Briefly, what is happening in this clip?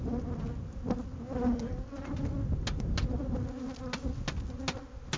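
Honey bees buzzing in large numbers, a steady hum.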